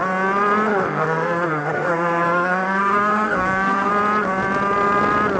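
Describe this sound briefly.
Shifter kart two-stroke engines racing at high revs. Their notes climb in pitch again and again and drop back as the gears are shifted.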